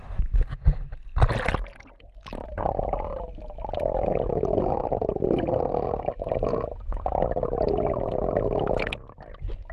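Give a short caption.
Water splashing and gurgling around an action camera at the sea surface and going under.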